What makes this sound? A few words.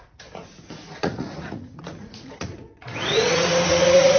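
vacuum cleaner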